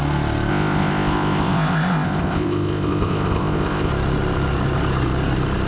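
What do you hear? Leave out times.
Honda 200 three-wheeler's single-cylinder four-stroke engine idling.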